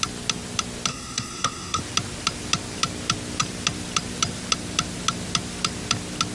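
Wristwatch ticking steadily, a little under four ticks a second, over a low steady hum.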